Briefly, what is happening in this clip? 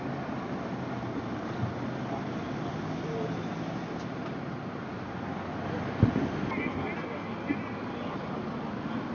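Steady road traffic noise from a motorway.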